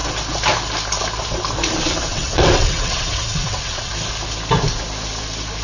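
Beaten eggs sizzling in a nonstick frying pan, then being stirred with a silicone spatula to scramble them. There is a steady low sizzle, a sharp knock a little under halfway through and a lighter knock later on.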